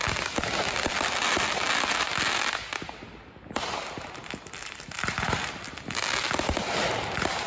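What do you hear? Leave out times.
Aerial fireworks going off in a steady barrage: repeated sharp bangs of bursting shells, close and distant overlapping, with stretches of rapid crackling.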